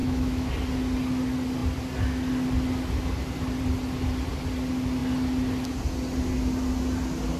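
Cabin sound of a Siemens S200 light rail car in motion: a steady hum over a low rumble.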